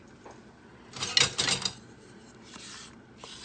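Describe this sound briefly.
Sour cream being scraped out of a plastic tub into a glass bowl with a utensil: a few light clicks.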